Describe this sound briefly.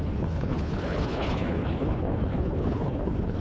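Motorcycle engine running steadily under way, with wind buffeting the bike-mounted camera's microphone.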